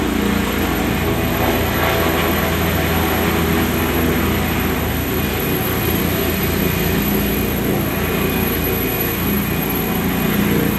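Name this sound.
helicopter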